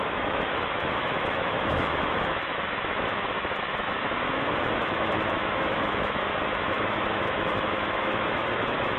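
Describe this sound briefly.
Snowmobile riding at speed, heard from on board: a loud, steady rush of engine and track that barely changes.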